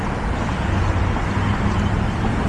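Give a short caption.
Steady city-street traffic: car and truck engines and tyres passing on a busy arterial road.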